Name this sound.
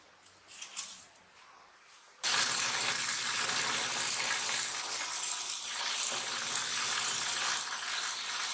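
hiss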